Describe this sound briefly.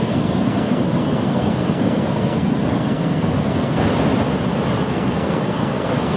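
Ocean surf from a hurricane swell: a steady rushing noise of waves breaking, shifting a little in character a few times.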